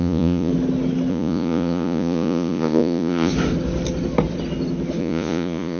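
Bow-mounted electric trolling motor humming steadily with a low rumble under it. The rumble drops away about a second in and the hum eases off about halfway through. Two sharp knocks come a second and a half apart near the middle.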